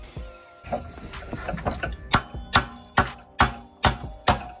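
Six sharp hammer blows on a small engine's flywheel, at about two a second, knocking it loose from the crankshaft taper. A few faint clicks and knocks come before them.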